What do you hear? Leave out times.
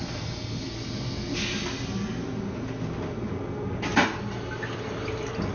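Metro-North M7 railcar toilet flushing.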